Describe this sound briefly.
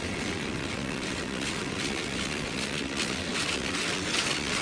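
Freight train's open-top hopper cars rolling past, with a steady rumble and clatter of steel wheels on the rails.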